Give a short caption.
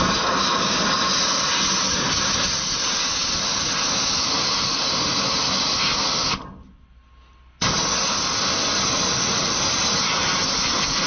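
High-pressure water from a drain jetter's hand-held pressure gun hissing as it blasts down a sewer inspection riser, clearing fine tree roots from the junction.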